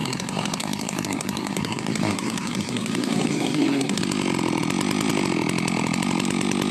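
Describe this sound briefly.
Holzfforma G660, a 93 cc two-stroke clone of the Stihl MS660 chainsaw, running.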